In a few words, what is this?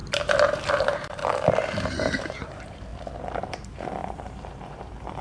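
pouring drink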